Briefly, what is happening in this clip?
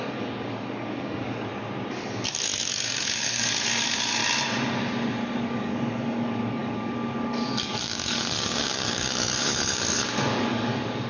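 Robotic MIG welding arc crackling and hissing in three runs.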